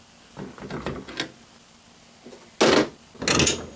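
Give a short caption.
Scattered metal knocks, clicks and clunks as the aluminium crankcase of a stripped Minsk MMVZ 3.232 two-stroke motorcycle engine is handled and turned over on a repair stand.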